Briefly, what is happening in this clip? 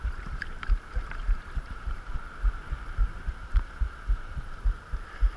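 Small waves washing and foaming over the shallows.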